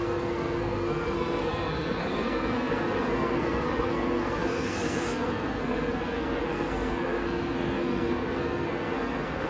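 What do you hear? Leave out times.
Class 91 electric locomotive pulling away: steady running noise.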